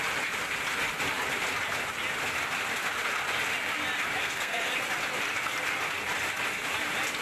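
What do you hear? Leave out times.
Heavy downpour falling on a flooded street, a steady dense hiss of rain splashing into standing water.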